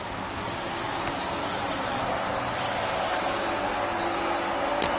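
Class 313 electric multiple unit running into the platform, its running noise slowly growing louder as it approaches. A short hiss of air comes about two and a half seconds in, and a single sharp click near the end.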